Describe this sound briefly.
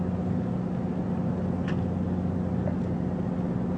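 Steady low drone of an engine running at a constant speed, with a strong even hum.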